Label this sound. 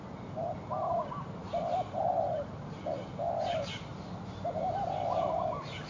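dove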